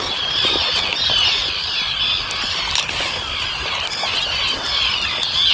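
A flock of seabirds calling over the water: many high, chirping calls overlapping without a break. One sharp click stands out about two and a half seconds in.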